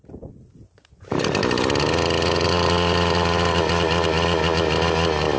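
A Radley 50cc two-stroke chainsaw is pull-started and catches about a second in, then runs at a steady idle. The saw has sat unused for about a month.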